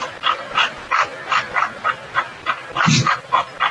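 Computer mouse scroll wheel clicking as a document is scrolled: a string of small ticks, roughly three a second, with a louder cluster about three seconds in.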